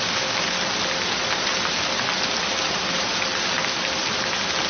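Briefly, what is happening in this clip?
Steady rain, an even hiss of pattering drops, with a faint steady pure tone held at one pitch underneath.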